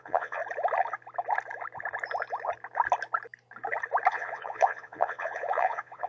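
Water bubbling continuously, a rapid stream of bubble blips that breaks off briefly a little under three and a half seconds in, over a faint steady low hum.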